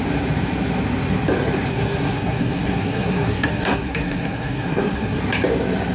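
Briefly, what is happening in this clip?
A steel spoon scraping and knocking against an aluminium pot as thick, sticky sewai is stirred: a handful of short clinks, over a steady low rumble.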